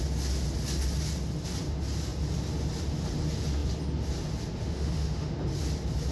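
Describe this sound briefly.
A DM30AC-hauled Long Island Rail Road train in motion, heard from on board: a steady low rumble with a constant hum.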